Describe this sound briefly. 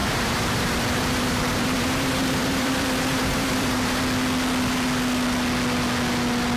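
Onboard sound of a Sebart PC-21 RC model airplane in flight: a steady propeller drone under heavy wind rush on the mic.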